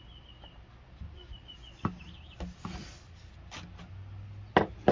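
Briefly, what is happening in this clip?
Sharp knocks and taps of hand work on a wooden workbench: a few separate strikes.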